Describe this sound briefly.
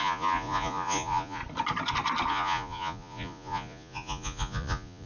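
Whisk beating a tahini satay sauce in a bowl.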